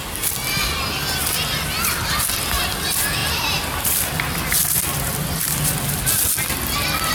Soundscapes > Other
2025 OCT-Kids Football- london holland park saturday
it was recorded in Holland Park in London in October 2025. it was one fine day.
2025, field-recording, football, hollandpark, kids, london, october, saturday, shouting, soccer